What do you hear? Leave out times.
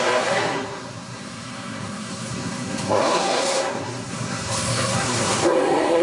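Freight locomotive air horns sounding a series of long blasts and one shorter blast, over grade-crossing bells ringing and the rumble and clatter of freight cars rolling past.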